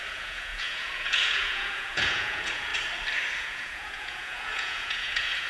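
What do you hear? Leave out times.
Ice hockey play echoing in an indoor rink: skates scraping the ice, with scattered clicks of sticks and puck.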